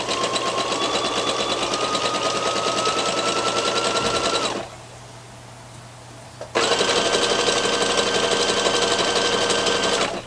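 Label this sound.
sewing machine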